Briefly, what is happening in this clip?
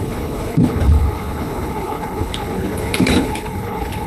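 Motorized curtain track running with a steady hum as the curtains draw open, with a few clicks and knocks along the way.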